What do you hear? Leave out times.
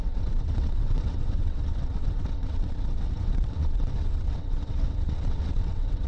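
Loud, steady wind rush on a bike-mounted camera microphone at highway speed, over the even drone of a Honda CRF250L's single-cylinder engine cruising.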